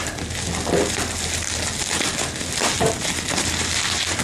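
Clear plastic wrapping on a small package crinkling and crackling as it is worked open by hand, with a few sharp clicks.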